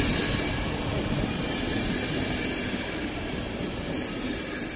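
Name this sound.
passenger train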